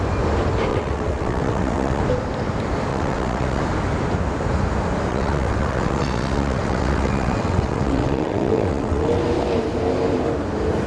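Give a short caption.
A CSX freight train of autorack cars rolling past, a steady rumble of steel wheels on rail.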